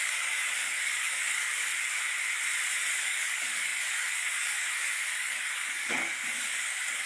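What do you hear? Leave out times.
Crushed onion frying in hot mustard oil in a steel kadai: a steady sizzle, with a spatula stirring and scraping against the pan.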